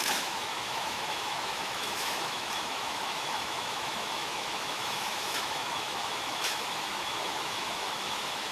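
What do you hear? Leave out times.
Steady rushing of a forest stream, with a few sharp snaps as plant stems and leaves are broken off by hand.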